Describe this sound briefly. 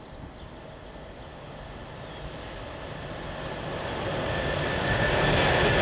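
A freight train of empty stake wagons and hopper wagons approaching and passing close by, its wheels rolling on the rails.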